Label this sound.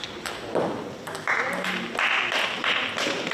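table tennis ball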